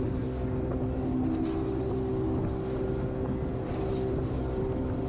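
Center-console fishing boat's engine running steadily under way at speed, a constant droning hum over the rush of water and spray along the hull.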